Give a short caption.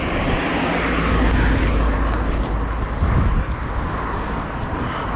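Road vehicle noise.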